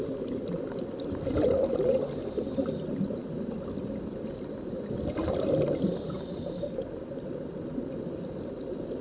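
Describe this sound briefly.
Underwater recording of air bubbling.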